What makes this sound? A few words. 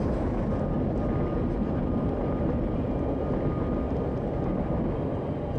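vehicle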